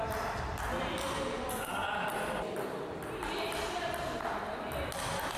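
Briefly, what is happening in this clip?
Table tennis rally: the ball clicking off bats and table in quick succession, over indistinct voices.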